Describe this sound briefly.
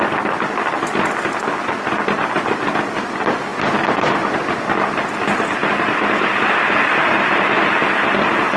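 Distant aerial fireworks display: a continuous rattle of crackling bursts.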